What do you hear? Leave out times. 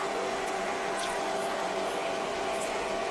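A steady low electrical hum in the room, with a few faint small clicks as a spoon dips food into a bowl of sauce.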